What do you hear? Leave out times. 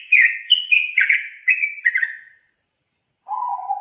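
Yellow-vented bulbul (trucukan) singing: three long bubbly phrases of quick rising and falling whistled notes, separated by pauses, with short lower, husky notes in between.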